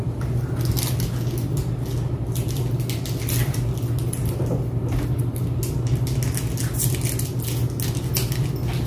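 Crinkling and crackling of small candy wrappers being handled and unwrapped, in irregular clusters of sharp clicks over a steady low hum.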